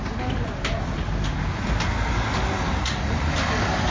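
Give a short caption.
Interior of a Seoul Line 4 subway train pulling out of a station.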